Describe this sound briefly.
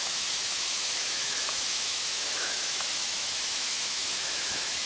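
Water cascading down a steep rock face, a steady rushing hiss.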